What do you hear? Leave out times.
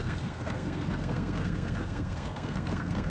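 Outboard motor on an inflatable boat running steadily, a low even hum, under wind and water noise.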